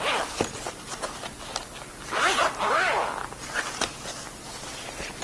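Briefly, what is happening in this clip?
Zipper on a fabric travel case being pulled open around the case in two long runs.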